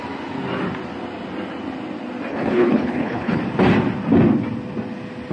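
Uneven mechanical rumble with several knocks and clanks, the sharpest about three and a half seconds in.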